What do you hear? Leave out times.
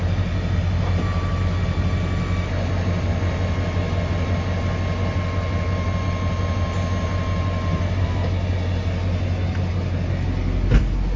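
Pickup truck engine idling with a steady low hum, the truck hitched to a fifth-wheel RV.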